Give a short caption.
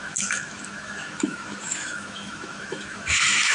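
Close-miked mouth sounds of someone eating soft cream cake, with soft chewing and smacking and small fork clicks.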